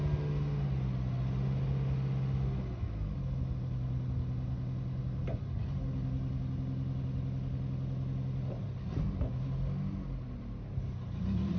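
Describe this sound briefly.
Engine of a 2001 Linde H16T-03 LPG forklift running steadily, its speed rising and falling a few times as the truck is manoeuvred and its triplex mast is raised. A few short sharp clicks are heard now and then.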